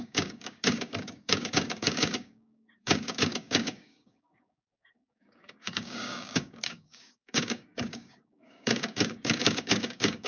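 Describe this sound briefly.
Typebar typewriter typing: quick runs of key strikes broken by short pauses.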